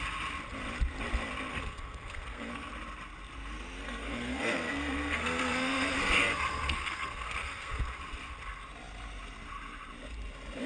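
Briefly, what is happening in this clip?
Motocross bike engine running hard, its pitch repeatedly climbing and dropping as the rider opens and closes the throttle, with heavy wind rushing and buffeting over a helmet-mounted camera's microphone.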